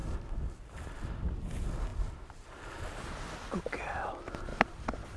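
Wind rumbling on the microphone and footsteps pushing through heather, with a short rustling burst about three and a half seconds in and a few sharp clicks in the last second.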